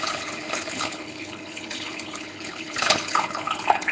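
Water pouring in a steady stream from a glass jug into a stainless steel pot of liquid soup base, splashing into the broth, louder about three seconds in and stopping near the end.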